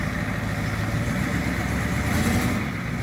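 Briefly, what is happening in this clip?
Ford F-350 truck's engine idling and pulling at low revs as the truck is driven slowly onto a car-hauler trailer, its pitch stepping up and down a few times.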